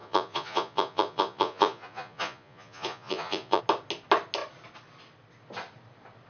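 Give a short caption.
Small pink plastic toy mallet tapping a pick into the plaster dig block of a dinosaur excavation kit.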